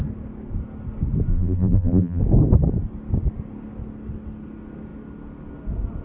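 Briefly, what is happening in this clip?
Wind buffeting the microphone of a handheld phone carried along a street, over a steady low hum.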